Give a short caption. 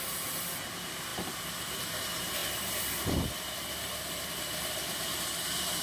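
Band sawmill running, its blade cutting banyan timber: a steady sound strongest in the high range.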